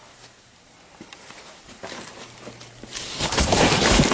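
Loud rustling and crackling of crumpled newspaper packing being handled in a shipping box, starting about three seconds in after a quiet stretch with a faint low hum.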